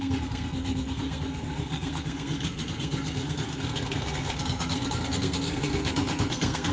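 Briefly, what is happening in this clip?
The boat's 2003 Mercury 200 XL Saltwater 2.5L two-stroke V6 outboard running steadily at a constant speed.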